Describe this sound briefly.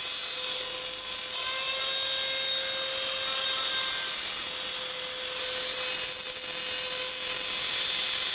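INGCO router, mounted as a CNC spindle, running at high speed with its small bit cutting 4 mm Alucobond aluminium composite panel: a steady high whine with cutting noise, its pitch shifting slightly a few times as the load changes.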